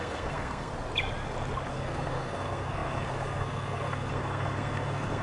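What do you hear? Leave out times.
Steady rush of a stream.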